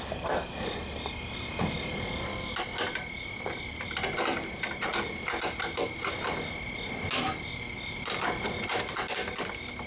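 Scattered light metallic clicks and taps of hand tools and hardware on a motorcycle footpeg bracket as a nylock nut is fitted onto the peg bolt and a ratchet and box wrench are brought to it, with quicker runs of clicks near the end.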